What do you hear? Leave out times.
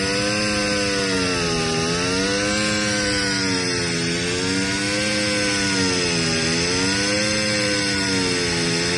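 Portable in-situ crankpin grinding machine running on a Yanmar S185L-ST crankshaft, regrinding a crankpin damaged by a bearing failure.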